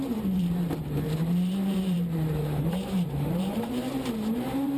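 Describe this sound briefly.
Citroën C2 rally car's engine heard from inside the cabin, pulling hard.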